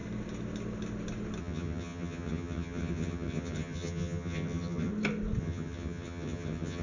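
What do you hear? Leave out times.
Encon Casanova ceiling fan running, its motor giving a steady hum.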